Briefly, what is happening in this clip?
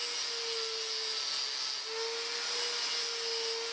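Electric angle grinder running steadily with its disc grinding down the riveted head of a hardened steel motorcycle chain pin until it sits flush with the link plate. A continuous whine that wavers slightly in pitch, over a grinding hiss.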